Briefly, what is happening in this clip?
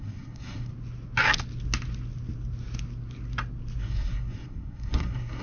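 Plastic spiral springs handled and rubbed against each other and the wooden tabletop.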